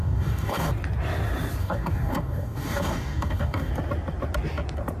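A dozen or so light clicks and knocks at uneven intervals over a steady low rumble: handling noise.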